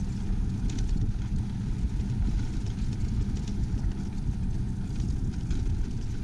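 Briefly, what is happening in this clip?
Steady low rumble of a motor vehicle on the move, an engine and road noise.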